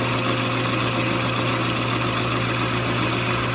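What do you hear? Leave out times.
2012 LG top-load washer spinning up, with a motor whine that slowly rises in pitch as the drum gathers speed over a steady hum.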